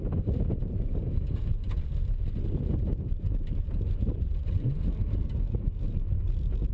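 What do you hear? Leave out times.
Porsche 997 Carrera's flat-six engine heard from inside the cabin under hard driving.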